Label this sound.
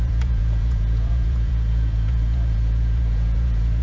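truck engine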